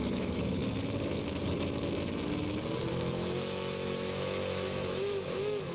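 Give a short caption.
Engine of a 6,200 lb 4x4 pulling truck running flat out as it drags a weight sled, its revs climbing and wavering up and down through the pull.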